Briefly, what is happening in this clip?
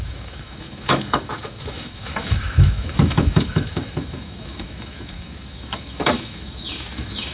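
Scattered knocks and thumps against the hull of a flat-bottomed metal jon boat as gear and bodies shift in it.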